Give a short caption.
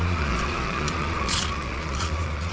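A man slurping noodles and chewing, with chopsticks clicking against the bowl again and again.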